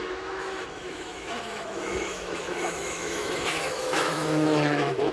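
Rally car at full speed on a tarmac stage, its engine note rising and growing louder as it approaches, then passing close with a sudden drop in pitch near the end.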